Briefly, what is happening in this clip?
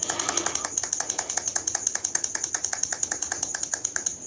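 Typing on a computer keyboard.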